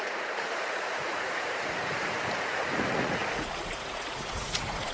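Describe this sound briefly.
Shallow creek water rushing steadily over a gravel bed.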